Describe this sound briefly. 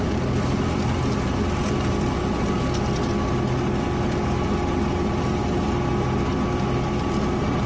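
Kubota M4-071D tractor's diesel engine running steadily at working speed while driving a Woods BW12 batwing rotary mower: a constant, unchanging drone with a steady high tone over it.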